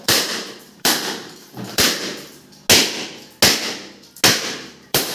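Rubber party balloons bursting one after another as a pin held in the mouth pricks them: seven sharp pops, a little under one a second.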